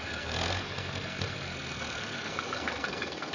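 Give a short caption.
Force Balwan 500 tractor's four-cylinder diesel engine idling steadily. The seller calls it a fine, faultless-sounding engine that is not blowing by at all.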